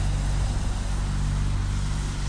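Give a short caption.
Steady road traffic noise.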